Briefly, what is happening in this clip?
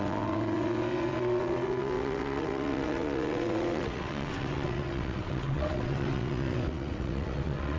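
1966 Ford GT40's V8 racing engine heard from inside the cockpit, pulling hard with its pitch climbing through each gear.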